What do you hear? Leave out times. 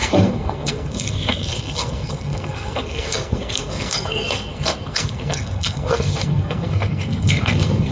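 Close-up eating sounds: a person chewing omelette taken by hand, with many small wet mouth clicks and smacks, and fingers working over a brass plate.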